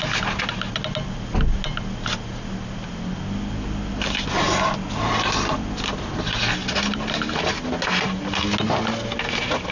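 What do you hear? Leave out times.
A sheet of origami paper being folded by hand on a tabletop: irregular crinkling and rustling as the paper is handled and creases are pressed flat.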